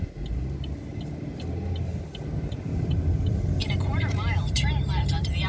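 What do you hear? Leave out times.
Car cabin noise as the car pulls away from a stop.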